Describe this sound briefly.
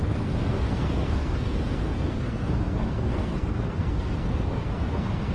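Steady wind rush and road noise from a car driving along, with wind buffeting the microphone.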